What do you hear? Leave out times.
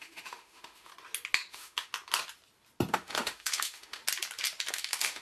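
A small cardboard mystery pin box and the bag inside being torn open and handled: a run of small clicks and snaps with spells of tearing and crinkling.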